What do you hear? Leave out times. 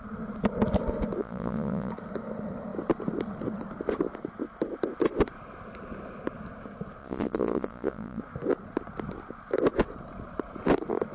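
Muffled water noise picked up by a camera held underwater: a steady rumble with frequent irregular clicks and knocks, from water moving around the camera and from handling it.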